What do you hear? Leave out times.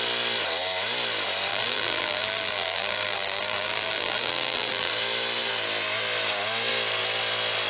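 Husqvarna 50 two-stroke chainsaw running at full throttle while cutting through a large log.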